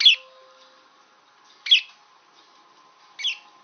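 Pet budgerigars (Australian parakeets) giving three short, sharp, high-pitched calls, about one and a half seconds apart, the last one softer.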